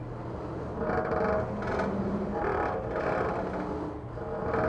Hamburg New Harbour - Creaking hawser
Creaking hawser of a boat tied to a mole in the new harbour of Hamburg.